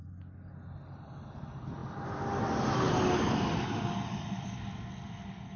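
A motor vehicle passing on the road. Its tyre and engine noise swells, is loudest about two and a half seconds in, then fades away.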